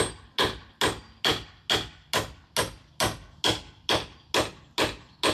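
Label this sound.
tool strikes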